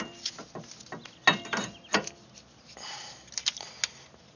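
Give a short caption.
Metal parts of a rear disc brake clinking and knocking as the caliper and its bracket are handled and pulled off the rotor: a dozen or so short sharp taps, some with a brief ring.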